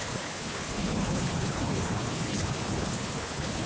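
Steady rain with a low rumble of thunder underneath.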